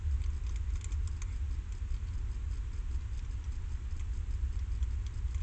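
A hedgehog eating from a metal dish: faint small clicks and crunches of chewing, a cluster of them about half a second in, over a steady low rumble.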